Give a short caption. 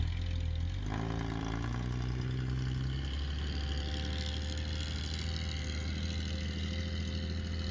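Excavator's Isuzu 6BG six-cylinder diesel engine running steadily under working load while the boom swings and the bucket digs into soil.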